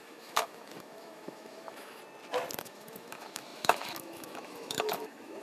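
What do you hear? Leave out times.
Hand tools stripping wire ends and crimping bootlace ferrules onto them.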